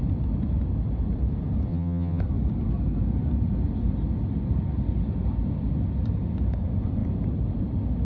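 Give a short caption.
Airbus A320neo cabin noise during the descent to land: a steady, loud roar of engines and airflow with a faint steady hum running through it.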